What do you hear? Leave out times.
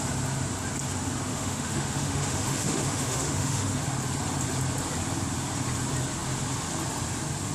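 Steady rushing noise of floodwater running down a flooded street.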